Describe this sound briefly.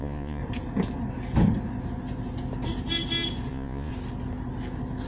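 Truck crane's diesel engine running steadily while hoisting a boat in slings.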